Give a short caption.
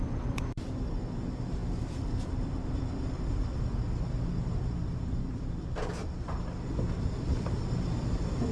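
Steady hum of commercial pizza-kitchen equipment, fans and motors droning with a few fixed low tones, with scattered light clicks and clatter of things being handled.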